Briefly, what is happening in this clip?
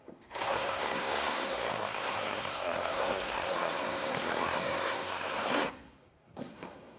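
Cordless ratchet running screws into a car's plastic underbody panel to tighten it back in place.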